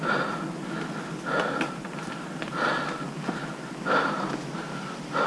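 Mountain biker's heavy breathing while pedalling, a loud breath about every second and a quarter, over the steady noise of the bike rolling along the dirt trail.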